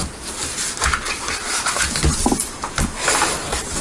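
Paper rustling with soft scrapes and taps as the flaps of a paper envelope are folded in and creased with a bone folder.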